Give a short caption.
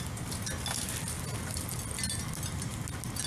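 House sparrows pecking at birdseed on pavement: a busy stream of small sharp clicks, with short high chirps.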